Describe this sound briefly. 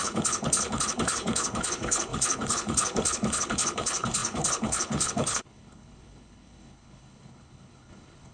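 Small horizontal true diesel model engine (20 mm bore, 40 mm stroke, running on kerosene and lamp oil) running steadily with an even, rapid beat.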